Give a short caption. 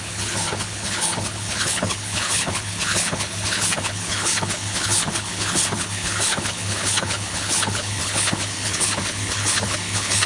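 Automatic thumbtack assembly machine running: a steady hum from its vibratory bowl feeders under a dense rattle of steel pins and round caps and rapid clicking of the mechanism.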